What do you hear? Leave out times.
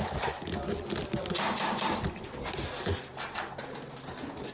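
Airsoft electric rifles firing.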